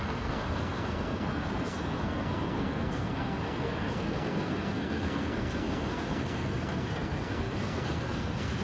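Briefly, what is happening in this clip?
Norfolk Southern freight train of tank cars and covered hopper cars rolling past close by: steady noise of steel wheels running on the rails.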